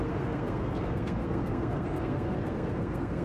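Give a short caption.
Airliner cabin noise in flight: the steady, loud, even rush of the engines and airflow.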